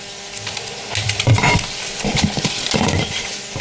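Microphone handling noise: a string of irregular knocks and rubs as the handheld and lectern gooseneck microphones are handled and adjusted, loudest about one and a half seconds in.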